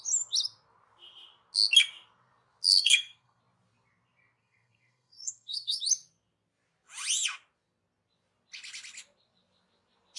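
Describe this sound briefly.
Asian glossy starling (cucak keling) calling in short separate phrases: bursts of rapid chattering notes and thin, high falling whistles.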